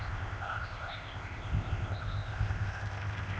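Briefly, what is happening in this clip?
Cessna 150's four-cylinder Continental O-200 engine and propeller running steadily at low power as the plane taxis, heard from a distance as a low, fluttering drone.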